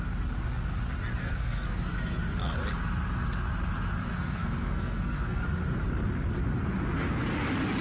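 City street sound from news footage: a heavy low rumble with a long high wailing tone running through it, and people's voices calling out.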